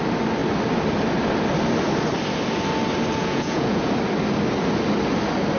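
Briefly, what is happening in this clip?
Steady machinery noise from a rotary LPG cylinder filling carousel.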